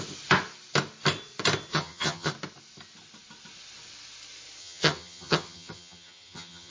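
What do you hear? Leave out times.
A wooden spatula scraping and tapping against a nonstick frying pan as cooked rice is stir-fried, over a soft steady sizzle.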